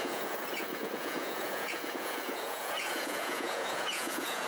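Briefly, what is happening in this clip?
NJ Transit F40PH-3C diesel locomotive hauling a passenger train through the station without stopping.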